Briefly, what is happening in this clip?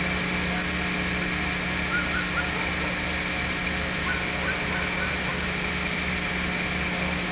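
Steady hum with a higher whine and a hiss underneath, unchanging throughout.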